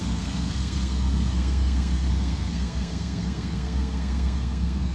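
Boeing 777's twin turbofan engines at taxi power as the airliner rolls past, a steady low rumble with a broad jet hiss.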